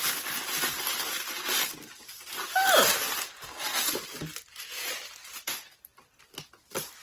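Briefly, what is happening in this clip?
Paper and cardboard packing stuffing rustling and crinkling as a box is unpacked by hand, thinning out to a few scattered rustles and clicks.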